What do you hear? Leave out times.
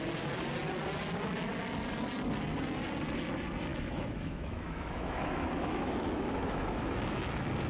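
An F-15 fighter's twin turbofan jet engines, heard as a loud, continuous roar from the jet flying overhead. A slow sweeping, phasing whoosh runs through it as the jet moves.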